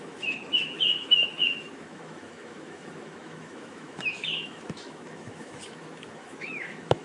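High-pitched chirping calls: a quick run of five about half a second in, another pair near the middle and a single arching call later, over a faint steady hiss. A sharp click sounds near the end.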